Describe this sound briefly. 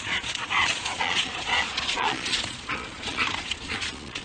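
Dogs playing together, making a rapid, irregular run of short sounds.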